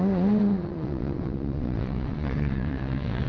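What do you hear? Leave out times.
Motocross bike engine revving hard.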